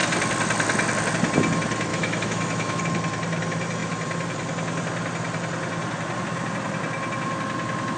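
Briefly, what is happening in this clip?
Engine-driven 8-inch rotary lobe wellpoint pump in a sound-attenuated enclosure, running steadily while it pumps on a wellpoint dewatering system.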